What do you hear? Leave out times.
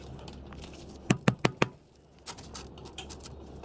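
Cordless DeWalt reciprocating saw cutting into the roof at the vent opening: a couple of short bursts.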